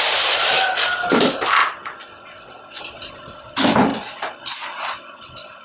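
Gypsum boards handled on a tile floor: scraping and rubbing, a few light knocks, then a heavier thud about three and a half seconds in as a board is set down, and a couple of lighter knocks after it.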